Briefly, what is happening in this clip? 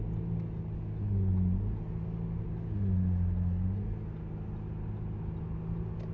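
Lamborghini Aventador SV Roadster's V12 with a Brilliant aftermarket exhaust, heard from the open cockpit. It runs low and steady with small rev wobbles.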